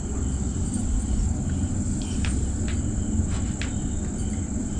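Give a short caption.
Flat steel spatula stirring and scraping fried rice around a steel kadai, with scattered clicks and scrapes of metal on the pan. Under it run a steady low rumble and a steady high-pitched whine.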